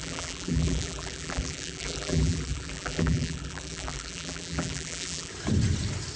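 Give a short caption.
Tap water running into a plastic basin as leafy greens are swished and rinsed by hand, with splashing and occasional knocks.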